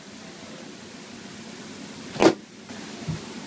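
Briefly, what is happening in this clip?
Thrown playing cards striking and sticking in a styrofoam block.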